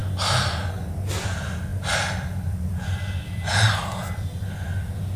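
A man breathing hard, with gasping breaths about once a second over a steady low hum, heard faintly from a film soundtrack played through speakers.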